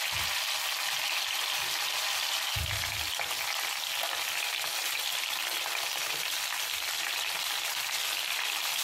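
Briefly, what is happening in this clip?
Chicken drumsticks frying in oil in a pan: a steady sizzle, with a few low knocks as they are turned with tongs.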